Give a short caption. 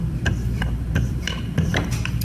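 Wooden rolling pin rolled back and forth over a clay slab, its ends riding on wooden guide strips: scattered sharp clicks and knocks over a steady low hum.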